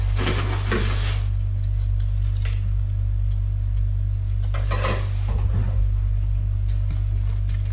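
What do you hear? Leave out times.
Knife blade scraping, clicking and prying against oyster shells as oysters are shucked by hand, with occasional shell clinks.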